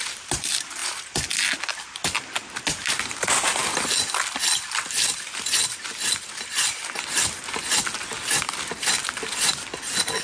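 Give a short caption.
Machete blade chopping into bamboo.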